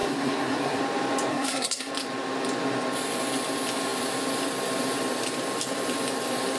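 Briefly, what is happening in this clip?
A small electric motor runs steadily with a humming whine, and four short hisses break in over it.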